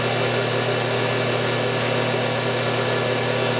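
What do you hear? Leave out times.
Metal lathe switched on and running steadily, a hum with a steady whine, while a hand file is drawn across the spinning 12L14 steel workpiece.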